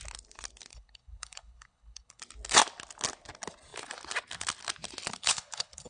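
Pokémon trading card booster pack's foil wrapper being torn open by hand, crinkling and crackling throughout, with one louder tear about two and a half seconds in.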